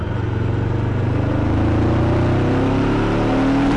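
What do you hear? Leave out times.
Honda CBR500R parallel-twin engine under way, pitch climbing steadily with a brief dip at a gear change, over a strong rush of wind.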